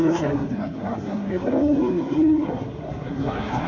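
Cattle mooing. The end of one moo comes at the start, a long, drawn-out moo about two seconds in, and another beginning near the end, over a background of voices.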